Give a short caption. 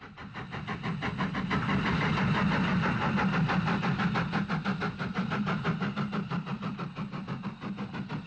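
GNR VS Class three-cylinder 4-4-0 steam locomotive passing at speed with its train, a rapid even beat over a steady rumble.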